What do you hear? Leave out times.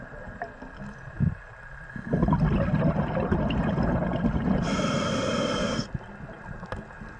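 Underwater breathing through a scuba regulator.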